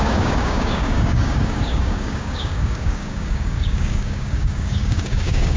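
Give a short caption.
European starlings feeding at close range: rustling and knocking close to the microphone.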